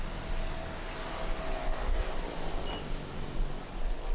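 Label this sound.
vehicle engine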